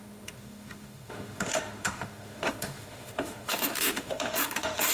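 A few separate metal clicks, then a fast run of ratchet clicking in the last second and a half as a small nut is driven down onto a bolt with a hand ratcheting driver.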